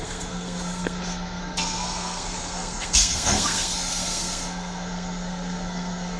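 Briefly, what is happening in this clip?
Rail-car toilet flushing.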